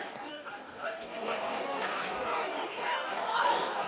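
Several men's voices shouting and calling at a football match, overlapping one another.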